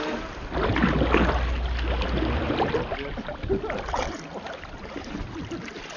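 Water rippling and splashing around the bow of a kayak as it is paddled down a shallow, riffly creek. A low rumble, likely wind, sits under it for a couple of seconds about half a second in.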